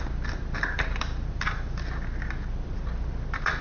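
A deck of tarot cards being shuffled by hand: a run of soft, irregular card clicks, with one sharper, louder snap near the end.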